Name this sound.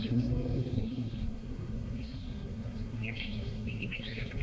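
bird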